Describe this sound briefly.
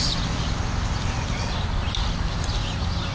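Outdoor ambience.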